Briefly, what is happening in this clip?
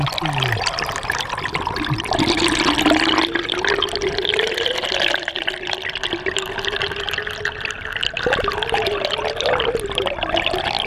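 Flowing river water rushing and bubbling, heard through a submerged camera housing, with a faint wavering hum underneath.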